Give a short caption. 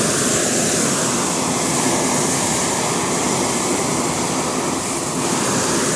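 Continuous roar of hot air balloon equipment at launch: propane burners firing and inflation fans running, steady throughout with small shifts in level.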